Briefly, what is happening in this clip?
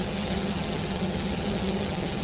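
Racing quadcopter's electric motors armed and idling on the ground.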